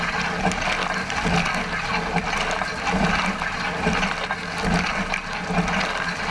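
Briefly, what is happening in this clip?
Water spraying inside a Thermador Emerald DWHD440MFM dishwasher tub during a wash cycle, jets hitting the racks and dishes over the steady low hum of the wash pump.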